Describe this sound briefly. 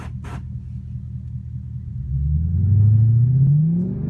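Lexus IS-F's 5.0-litre V8 idling, heard from inside the cabin.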